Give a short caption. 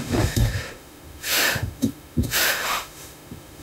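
Hand woodcarving: a carving blade cutting into wood in short, irregular scraping strokes, with a few light knocks.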